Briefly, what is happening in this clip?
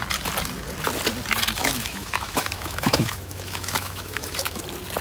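Footsteps and shuffling on gravelly dirt, with irregular clicks and knocks from handling, over a faint steady low hum.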